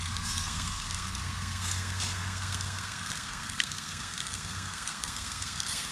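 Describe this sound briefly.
Fire crackling in a shashlik grill.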